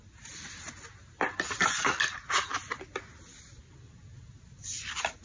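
Tarot cards being handled: a soft slide of card stock, then a run of light taps and clicks as cards are turned over and laid down, and another soft swish near the end.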